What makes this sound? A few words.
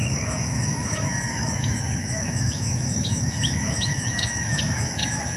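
rooster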